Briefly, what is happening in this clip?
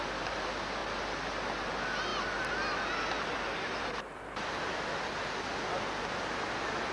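Steady rushing beach noise of surf and wind.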